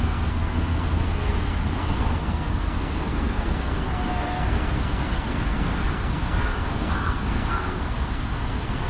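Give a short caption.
Cats' drawn-out threat yowls in a standoff before a fight.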